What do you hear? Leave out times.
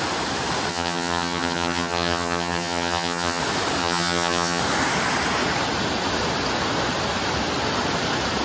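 Fast mountain river rapids rushing over boulders: a steady, unbroken whitewater noise.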